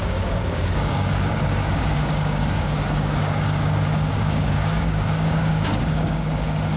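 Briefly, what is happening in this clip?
Engine of a homemade bamboo-carrying truck running steadily while driving.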